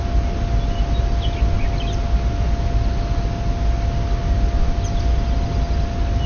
neoscenes: Carrizo Plains morning sounds